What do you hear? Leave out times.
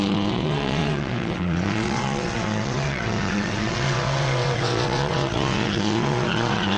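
A car doing burnout donuts: its engine held at high revs, the pitch wavering as the throttle works, over the hiss and squeal of spinning tyres.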